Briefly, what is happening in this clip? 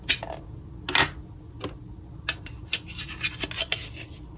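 Plastic Mr. Potato Head parts being handled and pressed into the hollow plastic potato body: scattered sharp clicks and knocks with stretches of scraping and rubbing, over a low steady hum.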